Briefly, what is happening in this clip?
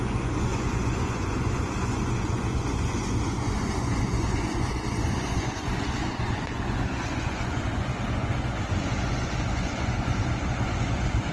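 Engine of a truck-mounted rotary drilling rig running steadily as it bores a tubewell, with muddy drilling fluid gushing and splashing into the mud pit.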